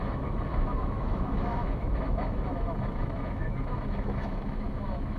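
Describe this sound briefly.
Road and engine noise inside a moving car's cabin.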